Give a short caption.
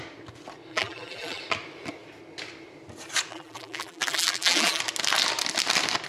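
Trading cards clicking against each other as they are handled.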